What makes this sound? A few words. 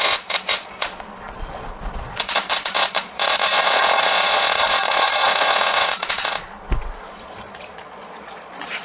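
welder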